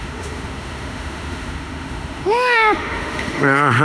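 A single short meow-like call, rising then falling, about two and a half seconds in, then near the end a loud wordless shout from a man, over a steady low hum.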